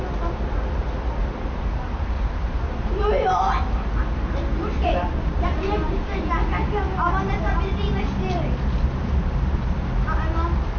Jáchymovská, Františkov, Liberec, Česko - Cold rainy Firday
Cold rainy Friday on the balcony of an apartment building in Liberec. Childrend play under the balcony.
Severovýchod, Česko, 5 November 2021